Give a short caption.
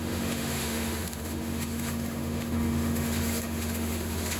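Cat compact track loader's diesel engine running steadily under load while its Cat forestry mulcher drum spins and grinds brush into mulch, with scattered ticks of debris.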